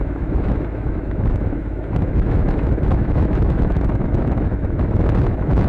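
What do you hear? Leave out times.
Honda NC700 motorcycle riding a dirt road, its parallel-twin engine running under heavy wind buffeting on the bike-mounted camera's microphone. The sound is loud and steady, with brief dips in level.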